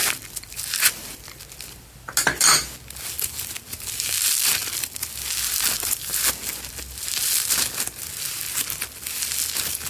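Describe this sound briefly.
Foam-bead slime (floam) crackling and crunching as hands squeeze and knead it, a dense irregular crinkle of tiny beads.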